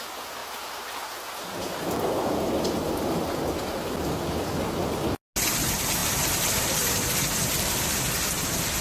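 Hailstorm: hail and rain pelting down in a dense, steady hiss that grows heavier about one and a half seconds in. It breaks off for a split second near six seconds and resumes louder and brighter.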